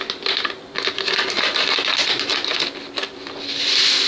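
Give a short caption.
A gelatin powder sachet being crinkled and snipped open with scissors, with a run of dense crackling.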